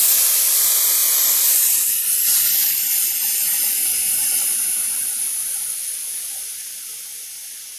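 Hot air rework station blowing a steady hiss of hot air to desolder a component, fading away gradually.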